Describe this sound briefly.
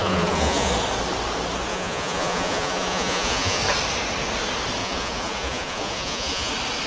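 Street traffic on a wet road.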